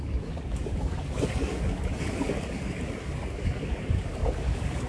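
Wind buffeting the microphone as a low, gusty rumble, over the wash of small sea waves against shore rocks.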